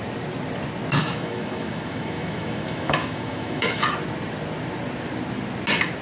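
A metal spoon clinking against a dish during a meal: five sharp clinks at irregular intervals, two of them close together midway and the loudest near the end.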